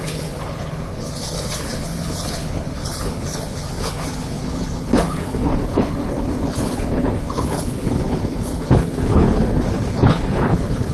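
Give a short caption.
Aluminum bass boat running at speed through waves: a steady outboard motor hum and rushing water and wind, broken by about five sharp bangs as the light aluminum hull slams down on the chop.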